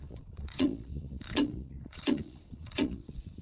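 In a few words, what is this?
ratchet wrench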